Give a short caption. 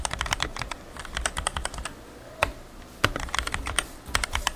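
Rakk Lam Ang Lite mechanical keyboard with stock Outemu Red linear switches being typed on fast, a dense run of key clacks in quick bursts with short pauses. The board carries a tempest mod, PE foam, a plumber's mod and clipped, lubed stock stabilizers, which shape its sound.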